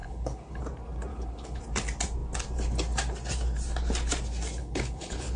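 Australian polymer banknotes and cash envelopes being handled in a ring binder: a string of short, crisp crinkles and flicks as the notes are counted and moved and the envelope pages turned.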